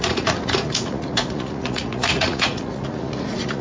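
Heavy cleaver cutting along the backbone of a raw whole chicken: a run of about eight sharp, irregular cracks as the blade breaks through the bones.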